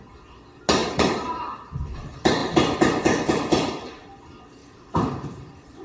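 Blank gunfire from firearms on a film set: two shots about a second in, a rapid burst of about seven shots a second later, then a single shot near the end, each ringing on briefly.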